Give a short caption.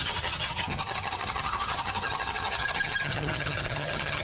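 A steel wood rasp being stroked back and forth over carved wood, making rapid repeated scraping strokes, with a low rumble underneath at times.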